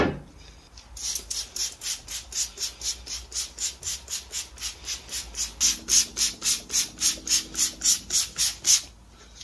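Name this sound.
rubbing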